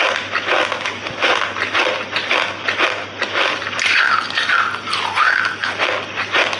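Crunching and chewing of clay chunks in the mouth, a regular run of crisp crunches about two to three a second, with a few brief squeaky sounds near the middle.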